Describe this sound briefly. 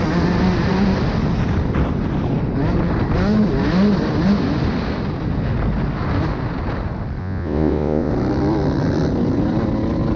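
Motocross bike engine running hard, its pitch rising and falling again and again as the rider revs through corners and straights, heard from on the bike itself.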